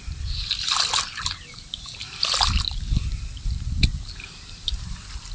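Hands scooping and splashing in shallow muddy water, in a few short bouts, with water trickling.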